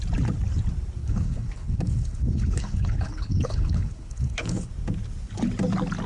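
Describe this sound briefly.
A canoe being paddled on calm water: paddle strokes splash and drip, with scattered light knocks on the hull.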